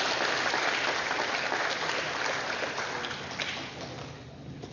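Audience applause: many people clapping together, fading out about four seconds in.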